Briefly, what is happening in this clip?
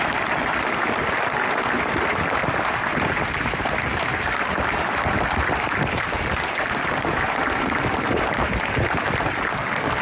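A large stadium crowd applauding steadily, a dense patter of many hands clapping at once.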